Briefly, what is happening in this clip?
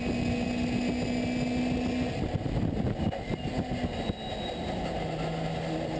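Pickup race truck's engine heard from inside the cab at racing speed.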